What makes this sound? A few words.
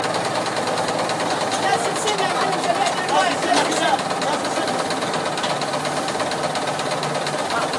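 wheel loader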